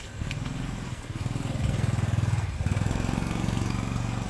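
Ginger kitten making a low, pulsing rumble as it eats, in two long stretches broken briefly about three seconds in, with faint clicks of eating.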